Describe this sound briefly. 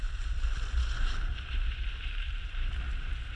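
Wind rumbling on the microphone of a GoPro held low on a ski pole during a downhill ski run, with a steady hiss of skis sliding over snow.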